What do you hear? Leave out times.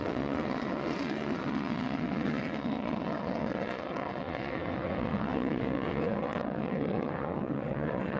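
Eurofighter Typhoon's twin EJ200 jet engines running loud and steady through a display turn, afterburners lit, with a faint slowly shifting whine.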